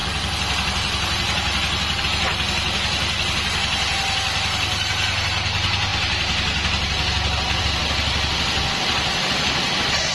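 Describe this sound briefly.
Band sawmill running steadily.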